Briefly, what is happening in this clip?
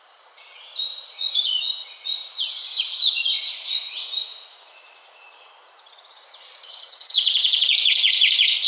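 Birdsong recording: birds singing and chirping.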